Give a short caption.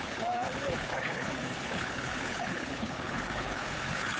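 Land Rover Discovery engine running steadily as the vehicle crawls through a creek, with a constant rush of water around the wheels.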